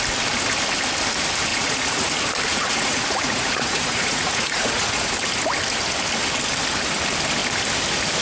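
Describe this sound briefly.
Koi and goldfish feeding on floating pellets at a pond's surface: steady splashing and churning water.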